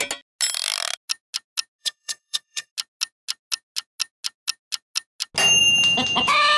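Rotary knobs of a Geek AiroCook air fryer oven clicking as they are turned, then the oven's timer ticking evenly, about four ticks a second. About five and a half seconds in, the ticking gives way to a louder ringing sound with steady tones.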